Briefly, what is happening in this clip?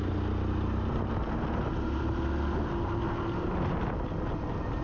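Loud, steady wind rush on the microphone, as when riding at speed.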